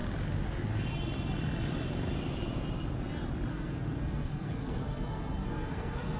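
Steady street noise outside a railway station: traffic rumble with distant voices, and a high tone lasting about two seconds starting about half a second in.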